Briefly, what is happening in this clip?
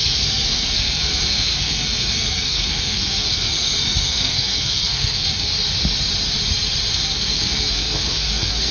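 Steady high hiss of outdoor background noise.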